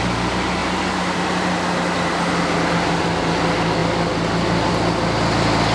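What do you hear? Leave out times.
Old bus engine running as the coach drives slowly across the yard.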